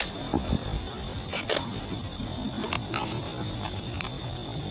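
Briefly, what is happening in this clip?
A few scattered light knocks and taps of small wooden carvings being handled and set down on a wooden stand, over a steady high-pitched whine.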